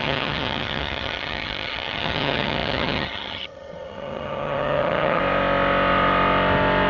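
Eastwood soda blaster spraying baking soda on compressed air against a boat's fibreglass hull: a loud, steady hiss that cuts off about halfway through. A steady hum of several pitches then swells up and stops abruptly near the end.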